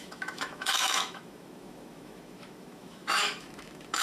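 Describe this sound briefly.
Jorgensen plastic-and-metal miter box being handled while its swivel angle is set.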